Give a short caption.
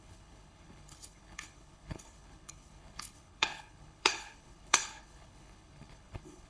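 Sharp clinks and taps of a glass mixing bowl as apple batter is poured and scraped out of it with a spatula into a metal springform pan.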